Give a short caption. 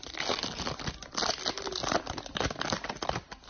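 Baseball card pack wrapper crinkling and crackling as it is handled and opened.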